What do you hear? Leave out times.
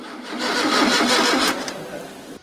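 A car engine starting up and running briefly in a workshop.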